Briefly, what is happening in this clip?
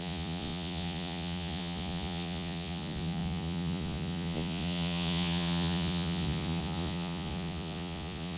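Idling traffic heard from inside a car cabin on a wet road.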